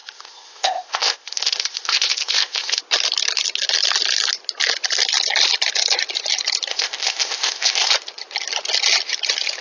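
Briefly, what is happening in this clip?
Packaging of a Funko Mystery Mini vinyl figure being opened by hand: crinkling and tearing of its small box and wrapper in two long spells.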